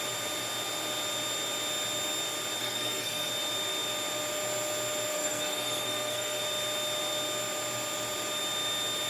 Sound effects > Objects / House appliances
MACHAppl-Samsung Galaxy Smartphone, CU Bissell FeatherWeight Vacuum Turn On, Run, Off Nicholas Judy TDC
A Bissell FeatherWeight vacuum cleaner turning on, running and turning off.
turn-off, vacuum-cleaner, Phone-recording